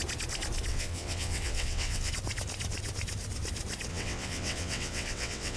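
Palms of two hands rubbed quickly together, a soft rhythmic swishing of skin on skin at several strokes a second, done to warm the hands.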